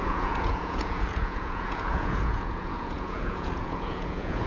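Wind rumbling on an action camera's microphone while cycling, mixed with the steady rolling noise of the ride. A couple of faint clicks in the first second.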